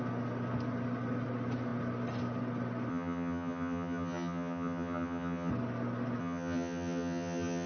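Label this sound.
lathe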